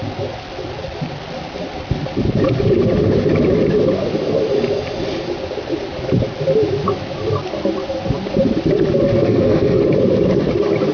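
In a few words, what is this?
scuba bubbles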